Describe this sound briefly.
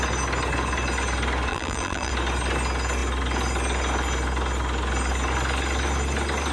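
Tractor-mounted borewell drilling rig running hard: a steady, loud, pounding drilling noise over a low engine drone, while air blows water and rock slurry up out of the bore against a sack.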